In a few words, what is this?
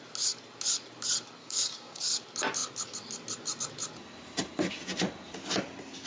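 vegetable peeler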